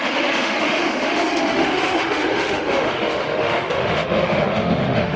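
Steady jet engine noise from a formation of Black Eagles T-50B jet trainers flying past, cutting off abruptly near the end.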